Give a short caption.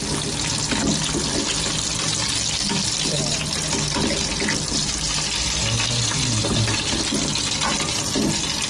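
Fish shallow-frying in hot oil in a steel kadai, a steady sizzle.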